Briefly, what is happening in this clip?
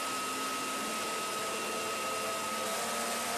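Military helicopters' turbine engines and rotors running on the ground, heard from inside an open cabin door: a steady rushing noise with a high, steady whine over it.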